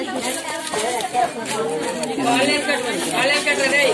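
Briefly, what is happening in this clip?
Indistinct chatter of several people talking at once in the background.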